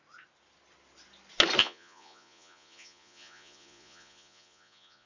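Heavy stone pestle knocking against a stone mortar: two sharp stone-on-stone knocks in quick succession about one and a half seconds in.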